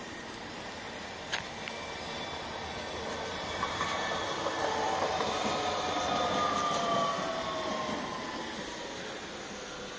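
A tram passing on the street: its noise swells to a peak past the middle and then fades, with a whine that slides slowly down in pitch. Two sharp clicks come near the start.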